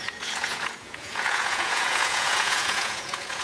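Battery-powered remote-control toy car's small electric motor and plastic gears whirring; it stops about half a second in and starts again half a second later.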